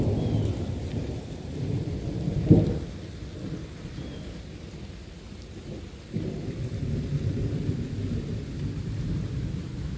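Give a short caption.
Thunder rolling.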